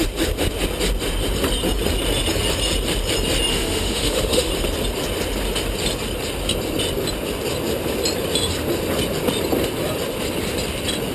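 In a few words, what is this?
steam locomotive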